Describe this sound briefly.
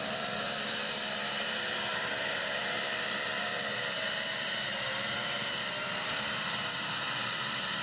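John Deere 7230R tractor's six-cylinder diesel engine running steadily under load while pulling a seed drill.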